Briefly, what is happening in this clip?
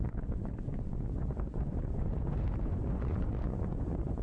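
Strong wind buffeting the microphone: a loud, rough rumble that surges in gusts.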